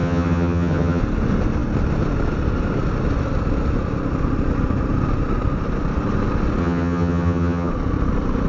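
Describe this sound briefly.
Motorcycle running steadily while being ridden, its engine note wavering slightly.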